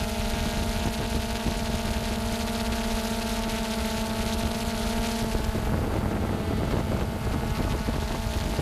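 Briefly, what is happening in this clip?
Quadcopter drone's motors and propellers buzzing steadily, picked up by the GoPro mounted on it, with wind rushing over the microphone.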